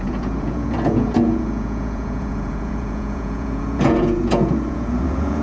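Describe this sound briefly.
Case 580 Super L backhoe's four-cylinder diesel engine running steadily while its hydraulics work the backhoe boom and bucket. The engine note bends and dips as the hydraulics take load.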